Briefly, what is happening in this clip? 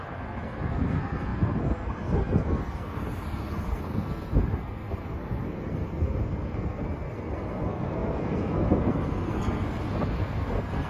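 Wind rushing over the microphone of a camera on a moving bicycle, with the steady noise of traffic on a multi-lane highway alongside.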